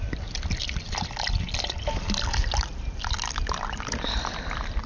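Water being poured and sloshed, with irregular splashing and trickling.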